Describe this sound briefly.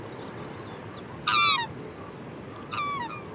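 Black swans calling.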